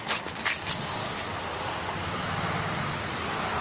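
A motor vehicle engine running steadily, slowly growing a little louder, after a couple of clicks in the first second.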